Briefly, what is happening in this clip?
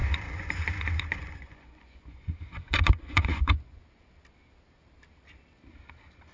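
Racing kart engine heard from onboard, rising and falling in pitch as it revs through the corners.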